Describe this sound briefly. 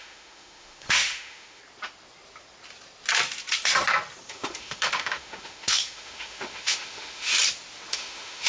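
Rooster crowing.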